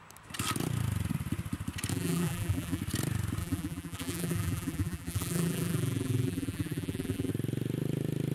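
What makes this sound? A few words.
dirt bike engine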